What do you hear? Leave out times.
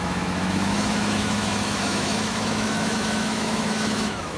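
Diesel engine of a Lonking wheel loader running and revving as it digs and lifts sand, with a whine that rises and falls in pitch with the revs.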